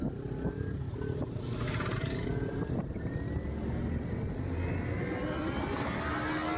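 Kawasaki Ninja motorcycle engine running on the move, heard from the rider's own bike with the rush of riding air. Its pitch rises and falls with the throttle and climbs near the end as it accelerates.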